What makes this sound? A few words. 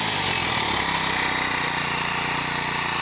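brush cutter engine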